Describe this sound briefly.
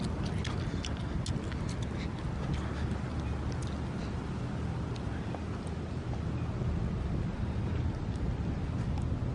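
Outdoor ambience with a steady low rumble of wind on the microphone over distant city traffic.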